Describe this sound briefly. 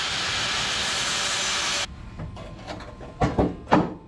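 Angle grinder with a cut-off disc cutting the edge of a sheet-metal trailer fender.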